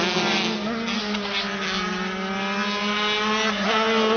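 125 cc crosskart engines running at high revs as the karts race past. The note sags slightly and climbs again, then jumps up about three and a half seconds in.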